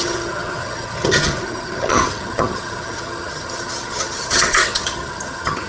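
A small kitchen knife knocking and scraping on a wooden cutting board as an onion is handled, trimmed and peeled by hand: a handful of scattered knocks and clicks, the loudest about two seconds in, over a steady low hum.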